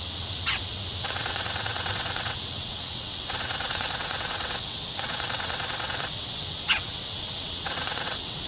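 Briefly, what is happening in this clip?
Red-bellied woodpecker nestlings begging from inside the nest cavity as an adult feeds at the hole: many short, high squeaky calls, repeated throughout.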